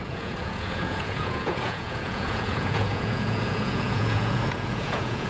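Automated side-loader garbage truck running on natural gas: its engine runs steadily while its arm lifts a wheeled cart to empty it, with a couple of knocks from the cart.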